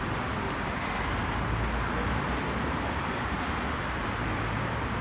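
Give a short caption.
Steady low rumble of motor vehicles with a constant hum and no distinct events.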